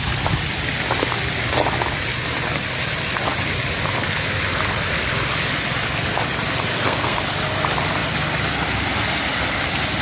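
Pond paddlewheel aerator churning water, a steady splashing rush, with a few faint clicks.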